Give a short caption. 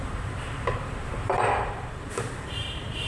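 Rolling pin rolling out a small ball of stiff dough on a countertop, with a few sharp clacks as the pin knocks against the counter.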